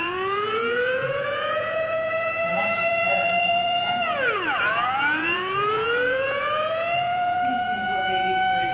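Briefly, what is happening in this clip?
Dutch air raid siren sounding its wail.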